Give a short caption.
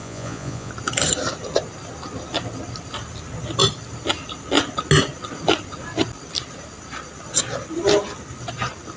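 Metal fork and spoon clinking and scraping on a plate of chow mein noodles, in scattered separate clicks.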